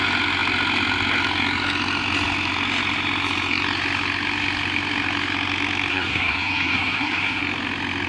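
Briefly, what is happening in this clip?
Farmtrac 60 tractor's diesel engine running hard under load, a steady drone whose pitch drifts slowly up and down as it labours to pull a trolley.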